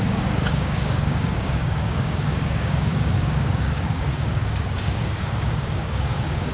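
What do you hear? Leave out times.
Insects droning outdoors: one constant high-pitched buzz that holds steady throughout, over a low, steady rumble.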